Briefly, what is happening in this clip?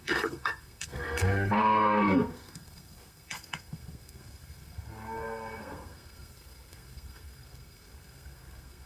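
A cow mooing.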